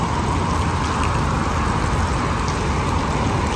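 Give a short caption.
Steady rushing-water noise with a low rumble underneath.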